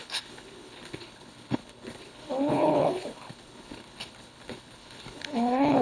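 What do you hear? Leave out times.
Sleeping overweight white domestic cat snoring loudly.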